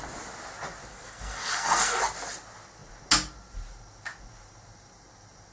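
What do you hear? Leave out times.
Interior door with a lever handle being opened and shut.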